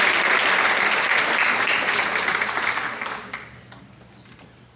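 A large audience applauding, the clapping dying away about three and a half seconds in and leaving only a few faint clicks.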